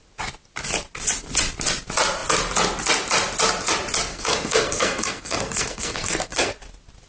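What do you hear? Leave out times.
A deck of tarot cards being shuffled by hand.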